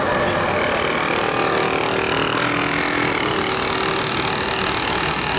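A small model engine running steadily.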